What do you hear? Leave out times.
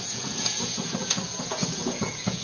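Hot coconut oil sizzling with mustard and fenugreek seeds frying in a kadai: a steady hiss broken by a few sharp pops of spluttering seeds.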